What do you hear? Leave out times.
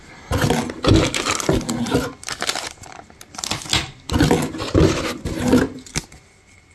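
Cardboard box and plastic packaging being handled: rustling and crinkling with sharp knocks and clicks as the box is opened and unpacked. A short burst of handling comes first.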